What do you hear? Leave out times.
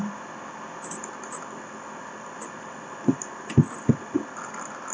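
Computer mouse clicking, about seven short clicks in small groups over near-silent room tone.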